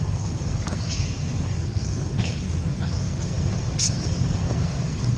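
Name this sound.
animal chirps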